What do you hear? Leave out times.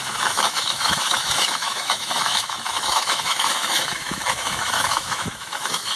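Wet cement mortar scraping against a hand-held profile template as the pot spins on its rotating base, a continuous gritty rasp with rattling from the turning base.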